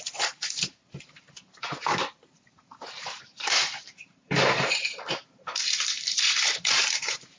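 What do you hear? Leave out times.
Hands tearing open a cardboard box of trading cards and ripping open the card packs: a run of short tearing, crinkling and tapping sounds.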